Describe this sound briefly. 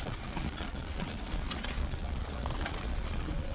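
Suzuki Jimny Sierra driving slowly on a bumpy dirt forest road: a steady low engine and tyre rumble with frequent knocks and rattles from the rough surface.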